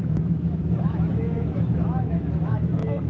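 Rally car engine idling with a steady low rumble.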